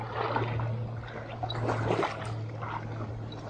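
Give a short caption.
Small waves lapping and splashing in shallow water over rocks, coming in several irregular swells, over a steady low hum.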